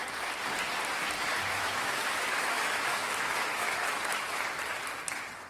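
Audience applauding, fading away near the end.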